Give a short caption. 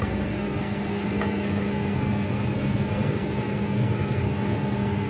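Steady mechanical hum from a running motor, with a constant low tone and a few faint light clicks now and then.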